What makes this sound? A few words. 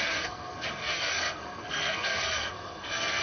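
thread chaser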